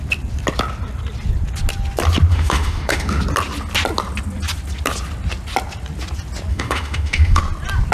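Pickleball paddles hitting a plastic ball back and forth in a doubles rally: a series of sharp pops at an uneven pace, about one every half second to second.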